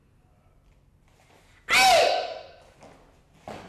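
A karate student's kiai in Shotokan kata: one loud, sharp shout about two seconds in, its pitch falling as it trails off. A shorter, quieter burst follows near the end.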